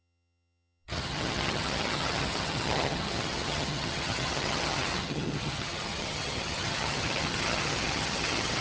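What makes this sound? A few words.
waterfall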